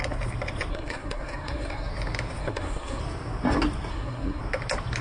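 Small metal clicks and taps of a screw and cable lug being handled and fitted by hand onto a battery terminal clamp, with a louder knock about three and a half seconds in and a sharp click about a second after it.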